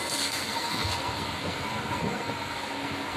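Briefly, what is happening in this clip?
Steady hissing background noise with a faint constant high tone, and a few soft knocks.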